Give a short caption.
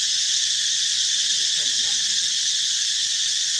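A steady, high-pitched drone of calling insects, holding at an even level without a break.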